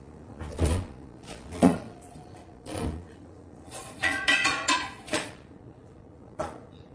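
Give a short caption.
Scattered clicks, knocks and clatters of kitchen containers being handled on a stone countertop: a glass spice jar set aside and a round steel spice box brought in.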